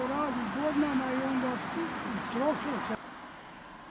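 A man talking over steady road traffic noise; about three seconds in the sound cuts abruptly to a quieter steady hum of traffic.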